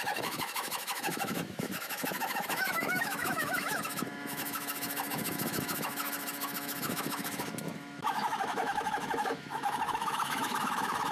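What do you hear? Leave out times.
Hand saws cutting pine boards: fast back-and-forth strokes of a long handsaw through a clamped stack of boards.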